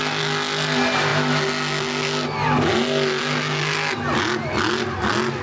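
Monster truck engine running at a steady pitch, then revved up and down about two and a half seconds in. Near the end it is blipped in quick surges, about three a second.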